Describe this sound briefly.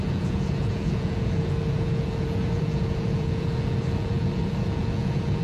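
Airbus A320 cabin noise in flight: a steady, deep rushing drone of engines and airflow, with a constant mid-pitched hum running through it.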